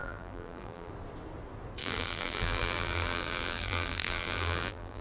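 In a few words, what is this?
spray can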